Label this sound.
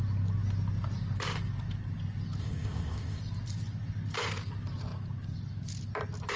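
coins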